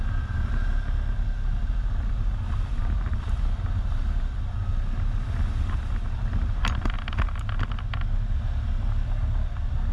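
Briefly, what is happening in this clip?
ATV engine running steadily as it rides a rough dirt trail, with spells of rattling and clatter from the machine and the ground.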